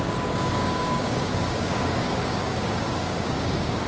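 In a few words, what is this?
metro train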